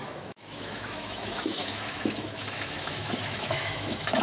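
Water running from a kitchen tap into a stainless-steel sink, splashing over a bunch of green onions being rinsed by hand.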